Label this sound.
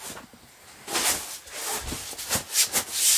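cushions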